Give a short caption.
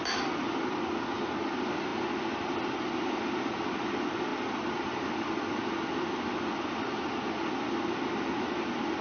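Steady background hum.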